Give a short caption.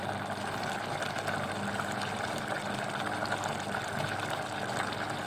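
Pot of chicken apritada simmering on the stove: a steady hiss.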